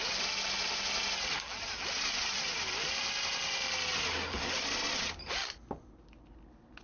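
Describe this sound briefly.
Cordless drill boring through a 2.4 mm Kydex sheath into a wooden board. A short burst comes first.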